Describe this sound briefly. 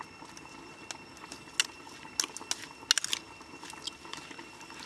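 A spoon clicking and scraping against a bowl as a vegetable salad is tossed and mixed with seasoning, in light irregular clicks.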